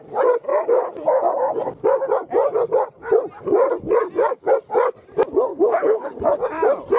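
A pack of several dogs barking at close range, with short, rapid, overlapping barks and no break. It is the angry barking of loose dogs confronting a rider.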